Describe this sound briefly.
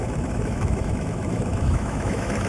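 A boat's engine running steadily at low speed: a low, even hum.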